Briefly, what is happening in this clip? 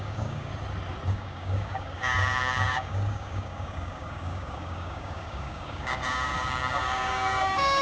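A convoy of heavy trucks driving past at low speed, diesel engines running, with several air-horn blasts.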